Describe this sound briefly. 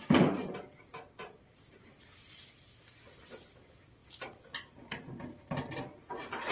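A wheelbarrow being pushed over rough garden ground and a long-handled shovel lifted out of its metal tray.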